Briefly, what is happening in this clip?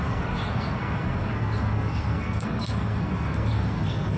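Fox squirrel gnawing a large walnut held in its paws.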